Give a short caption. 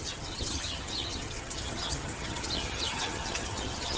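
Steady rain with many small birds chirping over it. The rain swells louder.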